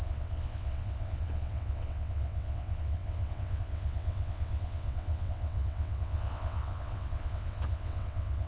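Buick 455 Stage-1 big-block V8 in a 1987 Regal idling, a steady deep rumble heard from inside the car's cabin.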